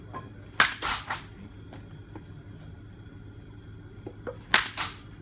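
Baseball bat hitting pitched balls in an indoor batting cage: two sharp cracks about four seconds apart, each followed by a brief rattle of noise.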